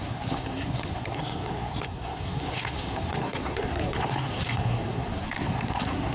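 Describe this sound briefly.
Boots wading and squelching through a flooded, muddy rice paddy, with sharp wet clicks and splashes now and then. Small birds chirp over and over in the background.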